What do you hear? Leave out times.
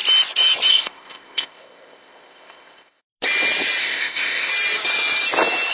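Small electric motor-driven pump of a homemade hydraulic system running with a pulsing whir and hiss.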